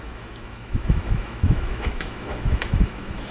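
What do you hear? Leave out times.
Hands handling a plastic laser printer while removing its packing tape: scattered light clicks and taps.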